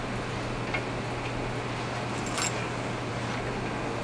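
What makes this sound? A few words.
thread tap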